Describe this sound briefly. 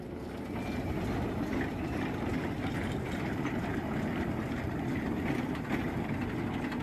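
Steam locomotive's multi-tone chime whistle.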